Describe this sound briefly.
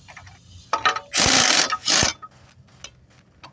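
Impact wrench on a wobble-joint extension running bolts in, in a series of short loud bursts, with light clicking and rattling of the socket and bolts between them.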